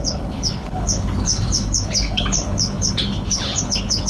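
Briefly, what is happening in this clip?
A chorus of many small caged birds chirping: rapid, high-pitched repeated chirps that never stop, with some lower short notes in between.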